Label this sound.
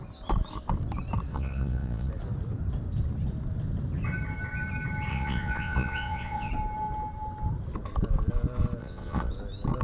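cart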